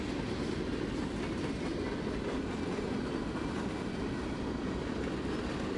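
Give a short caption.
Freight cars of a mixed freight train rolling past at close range: a steady low rumble of steel wheels on rail with a rapid clickety-clack of wheels over rail joints.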